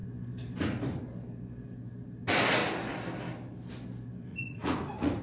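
Kitchen oven being loaded: a knock about half a second in, a longer scraping rattle of the oven door and rack about two and a half seconds in as a glass baking dish goes in, then a couple of knocks near the end as the door is shut.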